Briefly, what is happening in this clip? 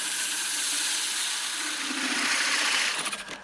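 Drill press running with a hole saw cutting into a plastic bucket lid: a steady motor hum that builds.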